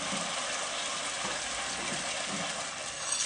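Steady sizzling hiss of soy-sauce liquid boiling in a non-stick frying pan, with vermicelli noodles soaking in it and a wooden spatula stirring.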